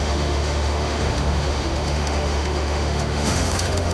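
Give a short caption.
Steady low hum of a fishing boat's engine running.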